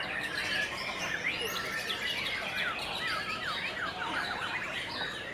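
Several caged white-rumped shamas (murai batu) singing at once in a dense, unbroken tangle of quick whistles, rising and falling sweeps and chirps.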